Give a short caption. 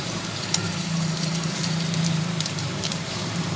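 Egg-coated bread sizzling as it fries in oil in a nonstick frying pan, with a metal spoon scraping and clicking against the pan as it is turned.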